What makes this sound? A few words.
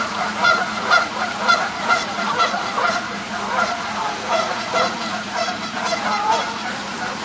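goose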